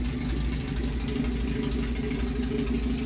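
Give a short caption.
Ford ST170 2.0-litre four-cylinder engine idling at about 800 to 1,000 rpm. It breathes through Kawasaki ZX9R motorcycle carburettors and exhausts through the bare manifold with no exhaust system, so it sounds very raw.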